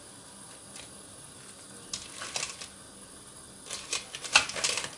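Crab pieces being dropped into a pan of simmering curry: short clattering knocks of crab shell, a few about two seconds in and a louder run from about four to five seconds in.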